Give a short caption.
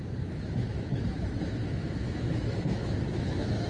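Container wagons of a freight train rolling past on the next track: a steady rumble with occasional sharp clacks of wheels over rail joints.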